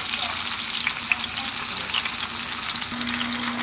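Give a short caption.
Cornmeal-and-flour-breaded fish fillets frying in hot oil in a square cast iron pan: a steady sizzle with dense, fine crackling.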